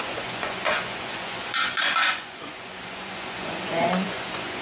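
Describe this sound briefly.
Removable cooking plates of an Asahi WM-043 waffle maker and panini press being unlatched, lifted out and snapped into place.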